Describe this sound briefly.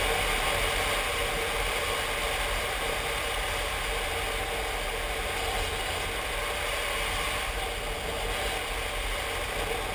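Yamaha Ténéré motorcycle engine running at a steady cruising speed, with wind noise from riding at speed, heard from the rider's position.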